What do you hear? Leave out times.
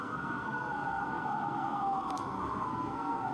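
Two fire truck sirens wailing together, each sweeping slowly up and down in pitch, out of step so that their wails cross.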